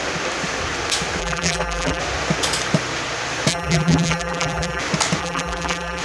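Screwdriver and tricycle parts being handled during assembly: scattered small clicks and taps of tool on plastic and metal, busiest about three and a half seconds in, over a steady background hum.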